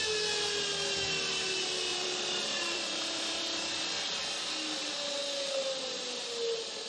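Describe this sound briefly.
Watersnake T18 12-volt electric trolling motor spinning its propeller in the air under a PWM speed controller.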